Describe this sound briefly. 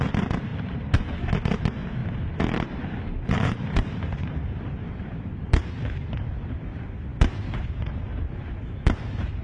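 Senatore Fireworks aerial shells bursting in a dense volley of booms and cracks over a steady low rumble.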